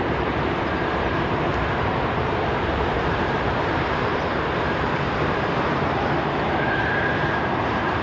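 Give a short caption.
Boeing 747-8 freighter's four GEnx turbofan engines running at low taxi thrust.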